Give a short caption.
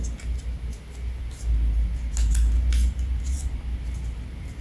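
Origami paper being handled and folded by hand: soft rustling with scattered sharp crackles as the paper is creased and tucked, over a low rumble.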